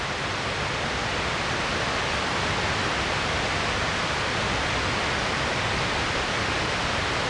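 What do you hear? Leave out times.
Waterfall.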